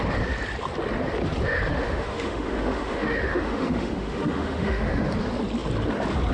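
Wind buffeting the microphone over the splash and slosh of double-bladed paddles stroking the sea beside a tandem sit-on-top kayak, with short splashes every second or so.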